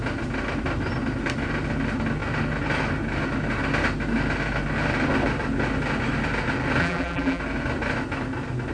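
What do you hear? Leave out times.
KONE high-rise traction elevator car travelling upward at speed.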